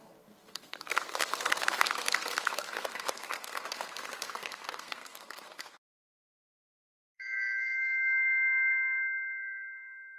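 A burst of applause for about five seconds that cuts off suddenly. After a short silence, a single bright chime in two tones rings out and fades away slowly.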